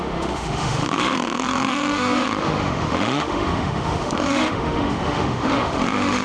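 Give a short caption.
Motocross dirt bike engine revving up hard and backing off over and over as it is ridden around the track, heard from the rider's helmet camera.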